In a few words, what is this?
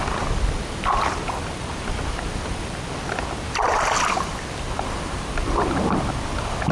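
fish splashing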